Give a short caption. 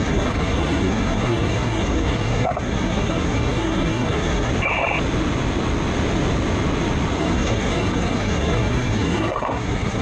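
Steady wind noise in the cockpit of a K13 glider in flight.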